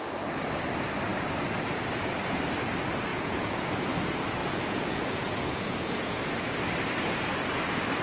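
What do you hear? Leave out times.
Mountain river rushing over rocks, a small waterfall pouring into a pool: a steady rush of water.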